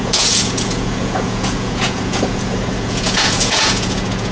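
Light kitchen handling noises: a few brief rustles and scrapes as breaded eggplant slices are moved around in a disposable aluminium foil pan, two of them close together near the end, over a low steady hum.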